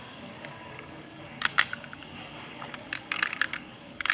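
Plastic LEGO pieces clicking and rattling as a LEGO gumball machine is handled: a pair of sharp clicks about one and a half seconds in, then quick runs of clicks in the middle and near the end.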